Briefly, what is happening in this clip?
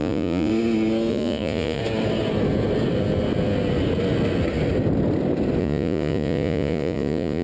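2001 KTM 380 MXC single-cylinder two-stroke dirt bike engine running hard, heard from on board. Its pitch climbs and drops again and again as the rider accelerates and shifts.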